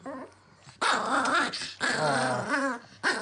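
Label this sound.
dog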